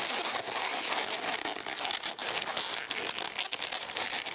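Latex modelling balloons squeaking and rubbing against each other as black pinch twists are worked in between grey balloon bubbles: a steady, dense rubbing with many small clicks.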